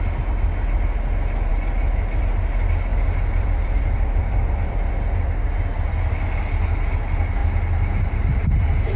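Distant DB class 216 diesel-hydraulic locomotive running at low speed while shunting over to couple onto wagons: a steady low rumble with a faint high whine. Two brief low thumps, about a second apart, near the end.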